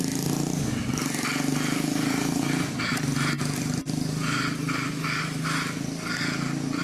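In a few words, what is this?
engine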